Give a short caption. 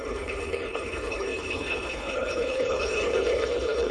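LGB model of the IVK 145 narrow-gauge steam locomotive running toward the microphone, its mfx sound decoder's running noise mixed with motor and wheel noise on the rails and growing louder; the owner finds this running sound very lacking.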